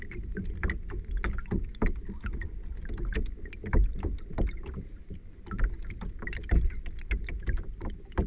Hydrophone in the water under the bridge and LOM geophone on the bridge
29 February, 15:15